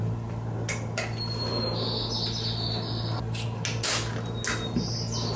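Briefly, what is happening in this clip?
A wooden stick scrubbed back and forth on an abrasive sanding pad to rub off streaks of two-component glue, in two bouts of quick rubbing strokes.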